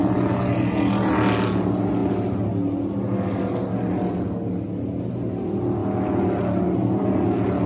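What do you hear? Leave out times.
NASCAR Cup Series stock cars' V8 engines driving by one after another along pit road, holding a steady droning note.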